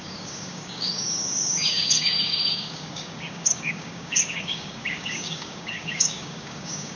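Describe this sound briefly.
Birds chirping.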